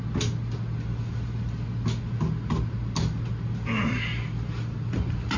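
Sharp clicks and knocks from handling a 12-volt RV ceiling light fixture, the lights being switched off, over a steady low hum.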